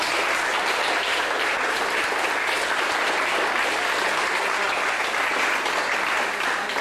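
Crowd applauding steadily, a dense clatter of many hands clapping.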